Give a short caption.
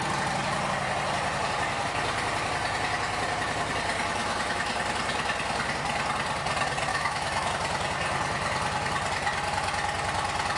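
2007 Harley-Davidson Ultra Classic's Twin Cam 96 V-twin engine idling steadily, with an even low pulsing from the exhaust.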